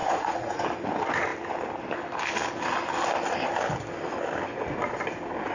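Saltine crackers crunching as two people bite and chew them fast, a run of irregular dry, crackly crunches.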